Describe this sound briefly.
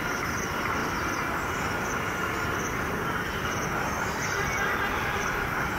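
Birds calling and chirping over a steady low background rumble.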